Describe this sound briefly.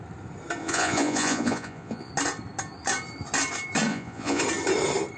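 A metal pressure cooker and its lid being handled.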